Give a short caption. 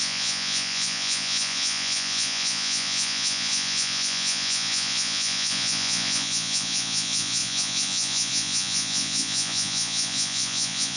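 Loud insect chorus.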